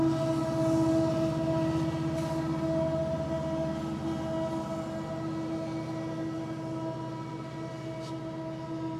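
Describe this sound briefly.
Norfolk Southern mixed freight train moving slowly uphill: a low diesel rumble with a steady whine above it, fading steadily as the train moves away.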